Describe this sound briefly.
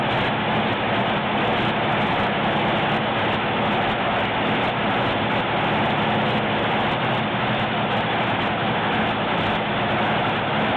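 Top Fuel dragster's supercharged, nitromethane-burning Hemi V8 running during a pit warm-up, loud and steady.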